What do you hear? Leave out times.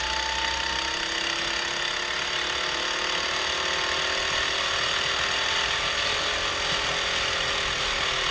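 Onboard sound of a racing kart's Honda 270cc single-cylinder four-stroke engine running under load. Its pitch falls and climbs again repeatedly as the driver lifts and reapplies throttle through the corners.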